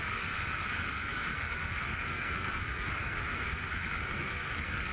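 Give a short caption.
Steady rushing noise with a low rumble underneath, level and unchanging, like a constant drone or wind.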